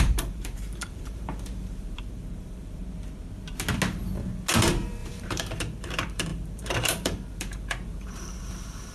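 Tandberg TCD 330 cassette deck handled: mechanical transport keys clicking, then the cassette door clacking open about four and a half seconds in and snapping shut about two seconds later. A faint steady high whine with hiss sets in near the end.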